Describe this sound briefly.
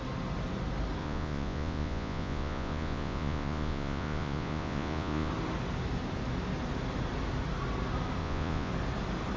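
Taichung MRT train standing at the platform with its equipment running: a steady hum with several held tones.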